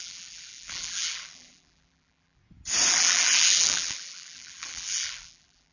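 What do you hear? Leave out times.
Assist gas hissing from the cutting head of a fiber laser tube-cutting machine.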